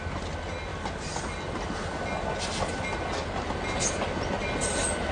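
EMD SD24 diesel-electric locomotive, with its turbocharged 16-cylinder 567 engine, approaching slowly at the head of a passenger train. Its engine runs with a steady rumble that grows gradually louder as it nears, with a few brief high squeaks from the train about halfway through and later.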